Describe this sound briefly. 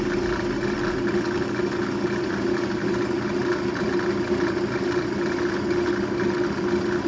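Drill press motor running steadily while an old hand-brace auger bit bores into a block of wood, a constant hum with the cutting noise of the bit.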